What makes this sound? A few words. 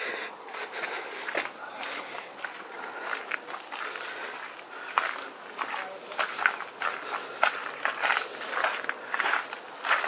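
footsteps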